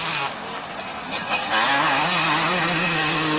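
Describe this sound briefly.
Two-stroke dirt bike engines revving hard, the pitch rising and falling over and over as the throttle is worked on and off.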